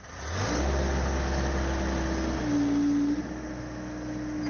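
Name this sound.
skid steer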